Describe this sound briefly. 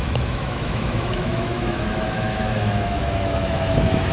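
City traffic and engine rumble as a fire-service emergency vehicle passes.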